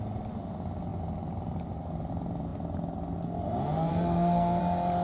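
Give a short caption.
An engine running at a steady high speed.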